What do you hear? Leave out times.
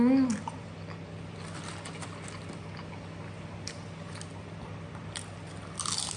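Close-up chewing and wet mouth clicks of someone eating chicken satay.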